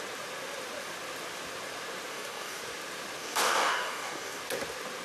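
A hard cricket ball struck as a batter plays a shot in the nets: one loud knock with a short rattling tail about two-thirds of the way through, then a lighter click about a second later.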